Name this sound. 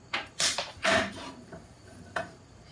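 handling noise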